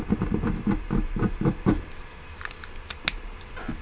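Ink pen scratching across drawing paper in a quick run of short strokes, about five a second, for the first two seconds, then a few light clicks.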